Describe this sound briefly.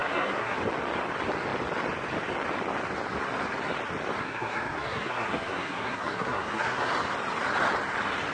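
Wind rushing over the microphone from fast movement along a snowy track, a steady rough roar broken by many small crackles.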